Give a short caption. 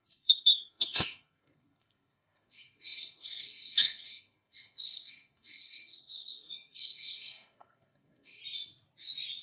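Two small pet parrots chattering and chirping in rapid, high-pitched bursts as they squabble over a plastic ring.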